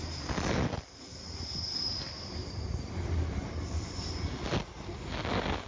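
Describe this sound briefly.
Container freight train passing close by: a steady rumble of wagons with repeated clacks from the wheels going over the rail joints, and thin, high-pitched wheel squeal that comes and goes.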